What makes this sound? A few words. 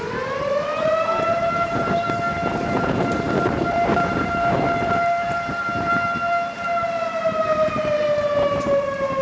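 siren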